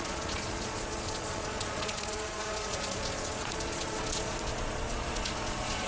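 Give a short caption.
Softwash solution spraying from a nozzle at the top of a long application pole and pattering onto a building's glass: a steady, rain-like hiss with a few light ticks.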